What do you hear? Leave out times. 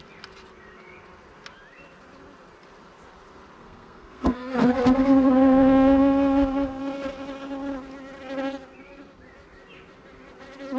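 Honeybee flying close past the microphone.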